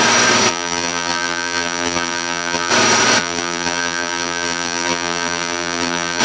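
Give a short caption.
Metal lathe running steadily, its chuck turning a small part while the tool feeds in at the same depth: a constant machine hum with a steady high whine.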